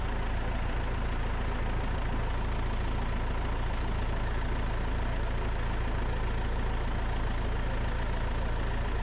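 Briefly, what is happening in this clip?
Fire engine's diesel engine running steadily close by, a constant deep drone with a steady whine in it.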